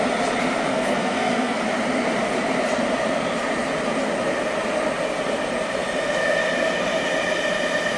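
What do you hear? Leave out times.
Saitama Railway 2000 series subway train running through a tunnel, heard from inside the car: a steady rumble of wheels on rail under several held whining tones from its Mitsubishi IGBT VVVF traction drive.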